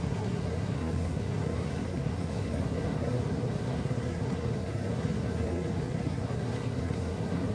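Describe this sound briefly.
A KiHa 40 series diesel railcar's engine running steadily under way, heard inside the passenger cabin as a constant low drone.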